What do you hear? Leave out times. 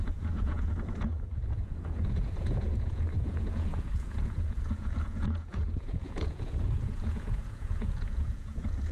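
Wind buffeting the microphone of a camera riding on a mountain bike, with the bike rattling and knocking over a rocky dirt trail on a fast downhill descent. A steady heavy rumble runs under frequent short jolts and clatters from the rough ground.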